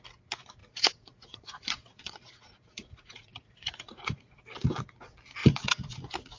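A foil trading-card pack crinkling and tearing as it is pulled open by hand: an irregular run of small crackles and clicks, a few of them louder.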